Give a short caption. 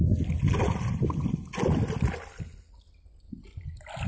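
Water splashing and sloshing in irregular bursts as a hooked peacock bass thrashes at the surface.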